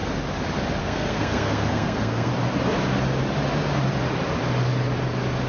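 Steady city street background noise: a constant traffic rumble with a low hum underneath.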